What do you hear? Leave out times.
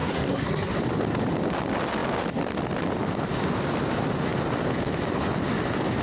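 Steady, loud wind noise buffeting the microphone of a camera moving along the road.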